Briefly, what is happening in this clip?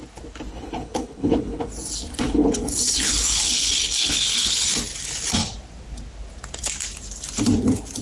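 Adhesive tape being peeled off the edges of a sheet of painting paper.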